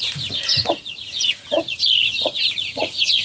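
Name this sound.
chickens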